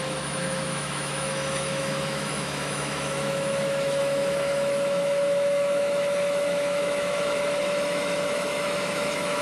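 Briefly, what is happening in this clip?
Vacuum motor of a vacuum press running as it sucks the plastic bag down over a curved plywood form.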